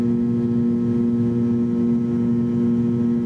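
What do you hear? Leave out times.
Cabin noise of a McDonnell Douglas MD-87 climbing after takeoff: its rear-mounted Pratt & Whitney JT8D turbofans drone loud and steady, a strong low hum with a few higher steady tones over a rushing noise.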